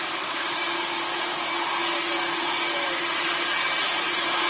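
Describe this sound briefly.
Air India Boeing 747-400's four jet engines at takeoff power during the takeoff roll and liftoff: a loud, steady rushing noise with a high whine running through it.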